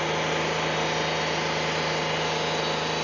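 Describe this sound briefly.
Engine of a Wood-Mizer portable sawmill running steadily at a constant pitch, an even mechanical hum with no change.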